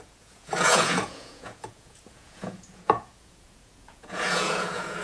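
Wood scraping and rubbing against wood, twice, with a single light click between: the sander's wooden motor bracket being shifted on its wooden base as thin shims are slipped under it.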